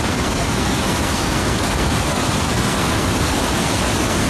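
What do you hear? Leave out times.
Whitewater of Rearguard Falls on the Fraser River rushing in a loud, steady roar of falling and churning water.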